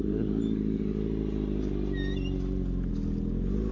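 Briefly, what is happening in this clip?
Motorcycle engine idling steadily.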